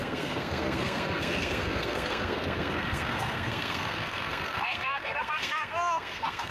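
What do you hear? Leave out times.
Motorcycle engine of a sidecar tricycle running steadily on the move, heard from the sidecar along with road and wind noise.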